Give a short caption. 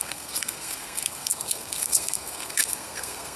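Irregular sharp clicks and light knocks of a survival knife and its hard scabbard being handled and fitted back together.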